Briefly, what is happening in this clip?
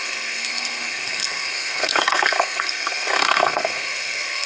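Solder fume-extractor fan running with a steady hiss and a faint thin whine.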